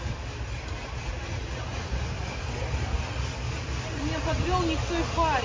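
Steady low rumble of background noise, with distant voices talking from about four seconds in.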